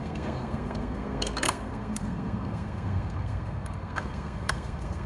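A few light clicks and taps as a mounting bracket is pressed onto a plastic terminal housing and its screw is driven in with a screwdriver. A low steady hum sits underneath.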